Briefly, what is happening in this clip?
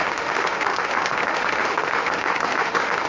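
Audience applauding: dense, overlapping hand claps from many people, holding steady throughout.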